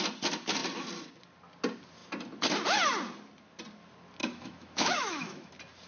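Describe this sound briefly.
Pneumatic air wrench on an air hose, run in several short bursts as it backs out the bolts of a trencher's belt housing. Several bursts end with the air motor's pitch falling as it spins down.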